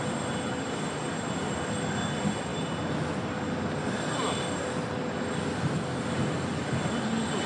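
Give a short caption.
Steady background rumble of distant traffic, with a faint steady hum underneath.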